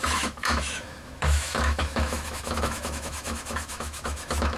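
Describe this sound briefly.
Kitchen towel dampened with lighter fluid rubbed briskly back and forth over a toy jet's hard plastic, wiping off scuff marks, in quick repeated strokes.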